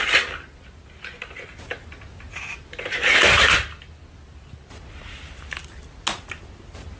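Toy dinosaur clicking faintly, with one loud, hissing, noisy burst lasting under a second about three seconds in, and a single sharp click near the end.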